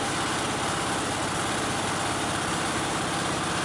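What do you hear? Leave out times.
18 HP diesel engine driving a multi-blade plastic grinder, running steadily at an even speed and level.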